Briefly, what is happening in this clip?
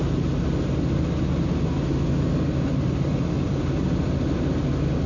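Helicopter in flight heard from inside the cabin: a steady, loud drone of rotor and engine with a constant low hum.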